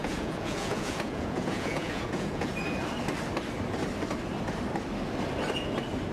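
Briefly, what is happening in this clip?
Freight wagons of a long train rolling past close by: a steady rumbling rattle with rapid clickety-clack of wheels over the rail joints.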